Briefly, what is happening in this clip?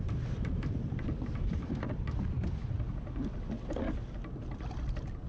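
Wind buffeting the microphone and choppy sea water sloshing against a kayak hull, with drips and small splashes as a striped bass on an umbrella rig is lowered into the water.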